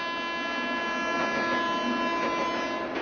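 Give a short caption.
Indian Railways WAP7 electric locomotive sounding its horn in two long blasts of one steady pitch.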